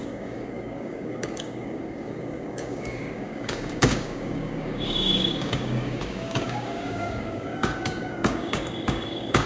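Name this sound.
computer keyboard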